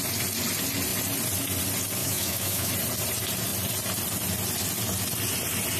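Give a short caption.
Potato wedges and green vegetable pieces sizzling steadily as they fry in oil in a metal kadai, turned with a metal spatula.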